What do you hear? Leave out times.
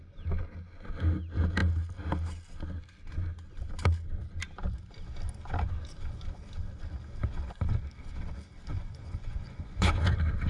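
Wind buffeting a gun-mounted action camera's microphone, a heavy uneven rumble, with many scattered sharp clicks and knocks from the rifle and gear being handled as the player moves.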